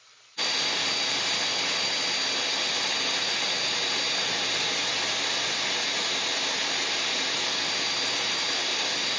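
Countertop blender running at high speed, puréeing soaked dried chiles into a sauce. It starts suddenly about half a second in and then runs steadily and loudly, with a high motor whine over the rush of the blades.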